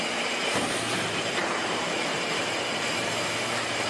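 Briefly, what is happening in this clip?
Hydraulic scrap metal baler at work, its press lid closing down on the load.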